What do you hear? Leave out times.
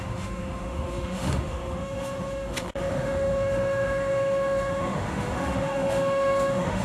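Steady, even-pitched electrical hum from a stationary 455-series express electric train's onboard equipment, idling at the platform.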